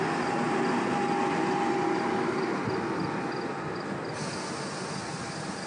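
A Croatian Railways series 6111 "Mađar" electric multiple unit rolling slowly past as it arrives at the station. Its running noise fades steadily, with a thin steady whine over the first two and a half seconds.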